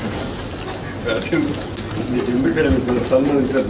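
Indistinct low voices murmuring, with a single sharp click about halfway through.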